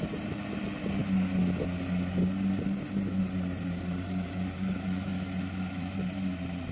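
Diesel engine of a tracked rice combine harvester running steadily under load, a continuous throbbing hum with a few light rattles in the first seconds, as the machine drives on with its tracks caked in sticky paddy mud.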